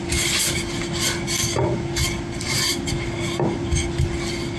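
Wooden rolling pin rolling pita dough on a wooden cutting board: faint rubbing strokes with two light knocks.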